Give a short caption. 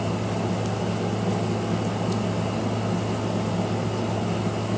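A steady low hum with an even hiss over it, unchanging throughout, like a fan or air conditioner running in a small room.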